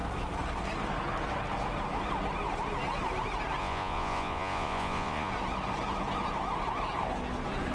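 Police van siren sounding a fast warbling yelp for several seconds, starting about a second in and cutting off near the end, over a low engine hum and crowd noise.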